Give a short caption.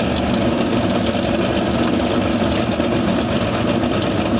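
Clarke metal lathe running steadily, its motor and gears making a fast, even mechanical rhythm.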